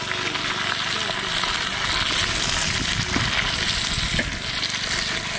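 Meat frying in a cauldron over a campfire: a steady, even sizzle. A steady hum runs under it and stops about halfway through.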